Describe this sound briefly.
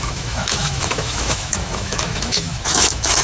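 Irregular light clicks and rustling.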